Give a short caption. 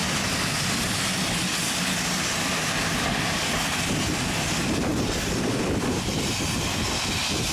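A GWR 5101 class 'Large Prairie' steam tank engine working a train past, with a loud steady hiss of steam and exhaust.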